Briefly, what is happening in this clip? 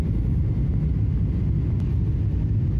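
Airliner cabin noise on approach to landing: a steady low rumble of the jet engines and rushing air, heard from inside the cabin, with a faint steady hum over it.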